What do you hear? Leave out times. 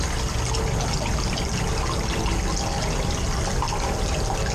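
Water steadily trickling and splashing down a small rock waterfall into a garden pond.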